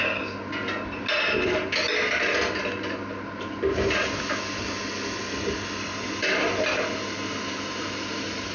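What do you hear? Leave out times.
Stainless steel pots, lids and a plastic jug being handled at a stove.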